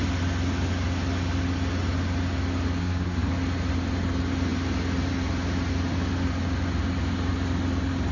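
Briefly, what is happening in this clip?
Robinson R22 helicopter in flight, heard from inside the cabin: a loud, steady drone of engine and rotor.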